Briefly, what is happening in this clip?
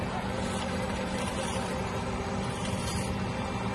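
Heavy diesel engine of an asphalt paver running steadily at a constant pitch while laying asphalt.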